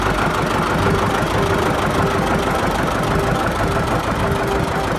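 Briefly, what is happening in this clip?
John Deere 70 Diesel tractor's two-cylinder diesel engine idling steadily and evenly.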